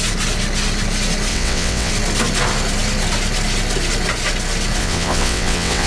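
Crab workboat's engine running steadily under a constant hiss, with scattered knocks and rattles from wire crab pots being handled at the rail.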